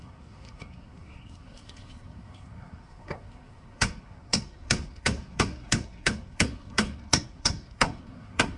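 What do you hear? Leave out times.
Hammer striking metal.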